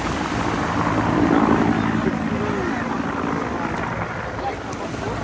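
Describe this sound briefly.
Helicopter flying low overhead with a steady drone, mixed with the chatter of a crowd of voices.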